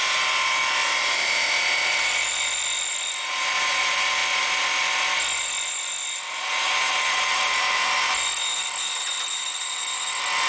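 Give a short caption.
SMART CNC lathe turning a brass part.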